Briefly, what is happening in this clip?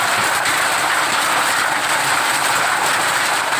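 Hail and heavy rain hitting a corrugated metal roof: a loud, dense, steady clatter of countless small impacts on the metal sheets.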